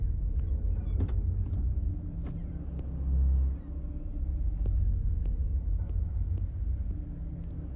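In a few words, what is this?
car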